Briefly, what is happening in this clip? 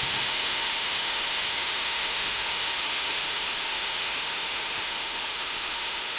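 Thick beef steaks sizzling on a hot grill grate: a steady, high hiss of searing meat that slowly fades.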